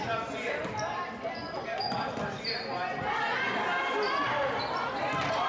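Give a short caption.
Basketball game in a gymnasium: a ball bouncing on the hardwood court amid many overlapping voices of players, coaches and spectators calling out throughout.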